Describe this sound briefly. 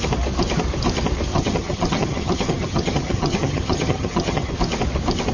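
Steam engine running, its cylinder and valve gear beating in a fast, even rhythm.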